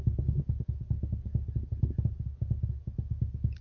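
Ticking of a spinning on-screen name-picker wheel: a fast, even train of clicks, about ten a second.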